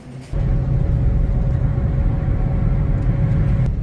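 A car running, heard from inside its cabin: a steady low rumble that starts abruptly about half a second in, with a faint steady hum above it.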